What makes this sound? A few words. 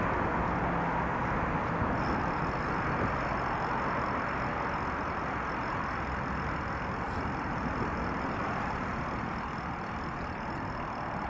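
road traffic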